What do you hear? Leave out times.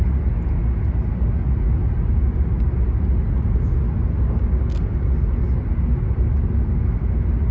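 Steady low rumble of a Shinkansen bullet train running at speed, heard inside the passenger cabin.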